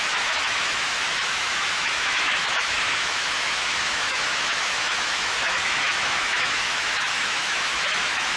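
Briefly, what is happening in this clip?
Steady rushing hiss of wind over the onboard camera of a Mini Talon model plane in flight.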